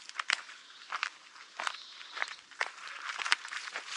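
Footsteps of a person walking along a dirt trail strewn with stones, dry leaves and twigs, about two short, sharp steps a second.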